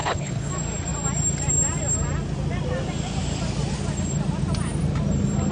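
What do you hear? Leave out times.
A vehicle engine running with a steady low hum, heard from inside the cabin, with faint voices from people outside.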